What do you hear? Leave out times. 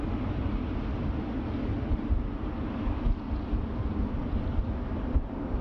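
Jet engines of a Boeing 777-300ER (GE90s) running on the runway: a loud, steady rumble with a low hum that starts and stops abruptly.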